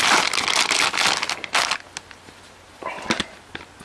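Clear plastic bag full of jigsaw puzzle pieces crinkling as it is handled, for about two seconds, then a few short faint sounds near the end as it is laid in the box.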